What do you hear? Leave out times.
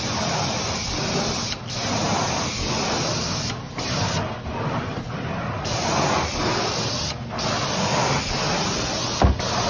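Carpet-cleaning extraction wand running.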